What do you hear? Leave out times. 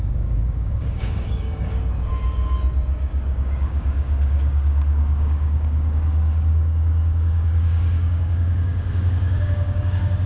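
EMD SD40-2XR diesel locomotive's 16-cylinder two-stroke engine running loud and steady while switching cars.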